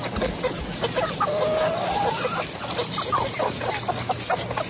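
Soft, scattered clucking from a flock of chickens pecking at food, with one longer drawn-out call about two seconds in.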